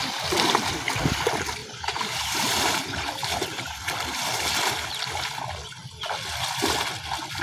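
Feet wading through shin-deep water, splashing and sloshing irregularly with each stride.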